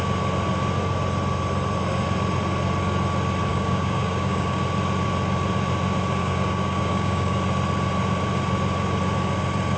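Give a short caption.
A large diesel engine runs steadily, a loud low drone with a faint steady high whine over it. The level stays even.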